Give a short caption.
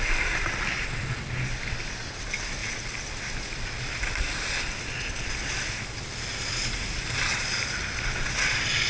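Skis sliding and scraping over groomed snow on a downhill run, a hiss that swells and fades with each turn over a low rumble.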